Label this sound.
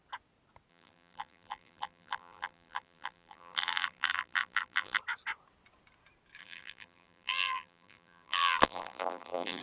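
duck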